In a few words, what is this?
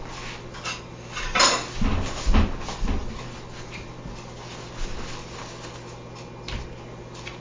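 cutting board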